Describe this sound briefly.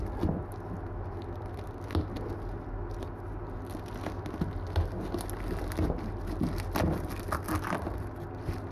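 Small spring snips cutting, and hands tearing and crinkling the plastic wrapping and tape of a parcel.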